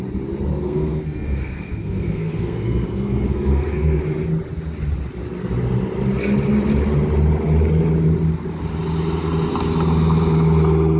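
Mazdaspeed 3 with a modified exhaust accelerating through its gears on a drive-by: the turbocharged four-cylinder's note climbs and drops back at each shift, growing louder toward the end as it nears. This is a roadside exhaust noise test, peaking near 79 dB on the meter at 50 feet.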